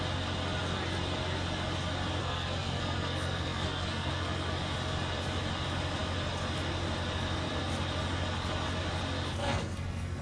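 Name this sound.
machine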